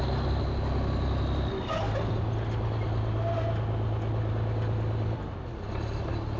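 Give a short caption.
Farm tractor engine running steadily while driving, heard close from the open driver's seat.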